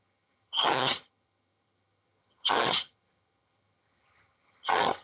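Snake-necked turtle calling: three short calls about two seconds apart, each with a wavering pitch.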